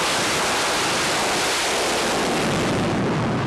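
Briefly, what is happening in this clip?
F/A-18 Super Hornet jet engines at high power during carrier catapult launches: loud jet noise with a steady high whine.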